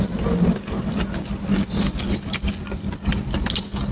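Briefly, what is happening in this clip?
Close-up eating sounds: wet chewing and mouth clicks, with fingers tearing at fried chicken and rice on a banana leaf, making a scatter of short clicks and rustles. A steady low hum runs underneath.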